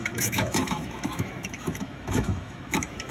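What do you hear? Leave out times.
Hands handling plastic shelf pusher and divider parts on their rail: an irregular run of clicks, taps and scrapes.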